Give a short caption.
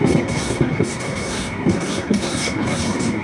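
Marker writing on a whiteboard.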